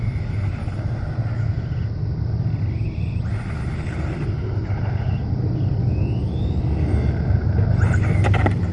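Whine of a LaTrax Prerunner RC truck's Himax brushless motor and gears, rising in pitch several times as the truck accelerates, over a steady low rumble. A few sharp clicks near the end.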